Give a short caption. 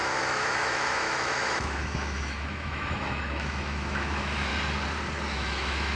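Diesel engine of a demolition excavator running steadily under load as its hydraulic grab breaks up a concrete building, with irregular rough clatter over a strong low engine hum.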